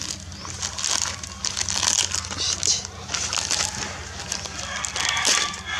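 Crinkling, crackling rustles in irregular bursts as macaques rummage through and handle dry, crinkly material, with one sharper crack about five seconds in.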